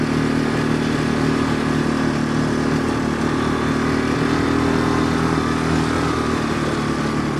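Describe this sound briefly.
A small vehicle's engine running as it drives across a field, carrying the microphone.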